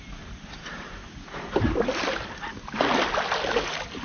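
Hooked muskie thrashing at the water's surface, making two short bouts of splashing about a second apart.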